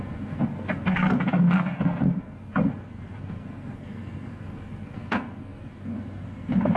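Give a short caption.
Brawl between men: wordless shouting and yells.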